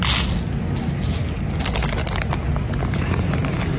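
A calico cat crunching dry kibble, a scatter of small sharp clicks, over a steady low rumble of street traffic, with a brief hiss just after the start.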